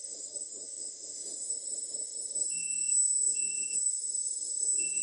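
Hydraulic pump of a 1/14 LESU RC hook-lift truck running as the hook arm lifts the container, with a steady high-pitched whine over a low rough churning. Three short high beeps come a few seconds in, about half a second apart and then once more near the end.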